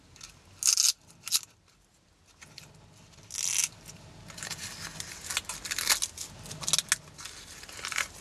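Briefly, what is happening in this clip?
Plastic wrap crinkling and a stiff shell of PVA-glued book paper and gauze crackling as the wrap is worked loose and pulled out from inside it. First a few separate rustles.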